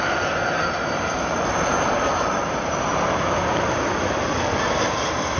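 Airbus A330-243 MRTT's twin Rolls-Royce Trent 700 turbofans as the tanker passes low on its landing: a loud, steady jet rush with a whine that slides slightly lower in pitch.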